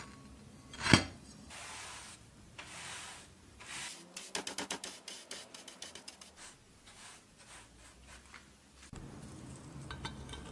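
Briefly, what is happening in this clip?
Metal hand tools, a pick and a utility-knife blade, scraping and picking rust off a cast iron pan, metal on metal.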